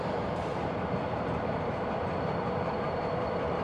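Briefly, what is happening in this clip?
Union Pacific diesel locomotive running as it rolls slowly closer.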